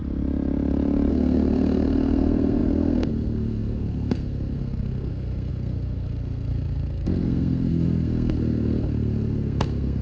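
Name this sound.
motorcycle exhaust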